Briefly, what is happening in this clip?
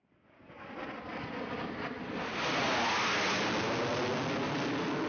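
Jet aircraft passing.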